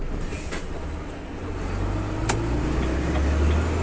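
Heavy truck's diesel engine heard from inside the cab, running with a low hum that builds and rises gently in pitch in the second half as it pulls through a roundabout. There is one sharp click about halfway through.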